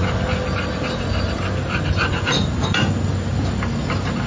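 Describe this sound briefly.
Metal spatula cutting the dosa on a flat iron griddle: a run of quick light taps and scrapes, with a few louder sharp clinks of metal on metal.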